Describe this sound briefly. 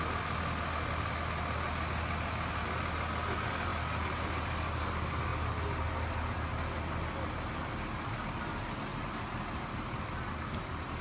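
Steady running of an idling vehicle engine, an unbroken rumble with a constant low hum.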